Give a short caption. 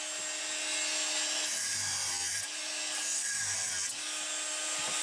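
A few light clicks and knocks.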